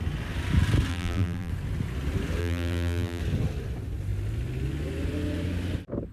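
Suzuki Jimny engine revving up and down as the 4x4 spins doughnuts on snow. The sound cuts off abruptly near the end.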